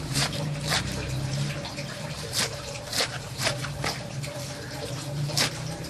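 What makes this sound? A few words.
knife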